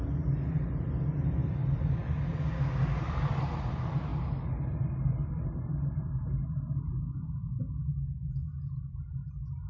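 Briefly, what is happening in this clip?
Road noise heard from inside a moving car: a steady low rumble.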